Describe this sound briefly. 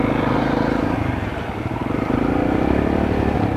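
Kawasaki KLX140G dirt bike's single-cylinder four-stroke engine running under way on a gravel road, its pitch rising and falling with the throttle.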